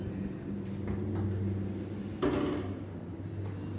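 Wardrobe cabinet doors being handled: a few light clicks, then one sharp knock about halfway through, over a steady low hum.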